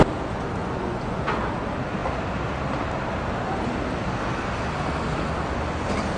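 A louder street-like sound cuts off abruptly just after the start. It leaves a steady, low, even ambient hum with one faint tick about a second in.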